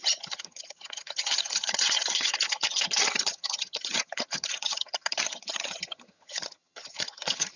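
Foil wrapper of a Topps Chrome baseball card pack being torn open and crinkled by gloved hands: a dense crackling rustle that thins to a few scattered crinkles about a second before the end.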